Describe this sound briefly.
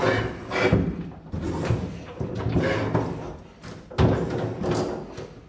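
A tall refrigerator being shifted into place against a kitchen counter: scraping and bumping of the cabinet.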